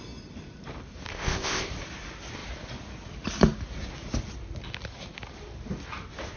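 Scattered soft knocks and taps with faint rustling, and one sharper thump a little past halfway.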